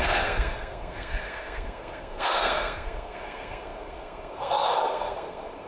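A man breathing hard after shooting a deer with his bow: three deep, noisy breaths about two seconds apart, the heavy breathing of adrenaline after the shot.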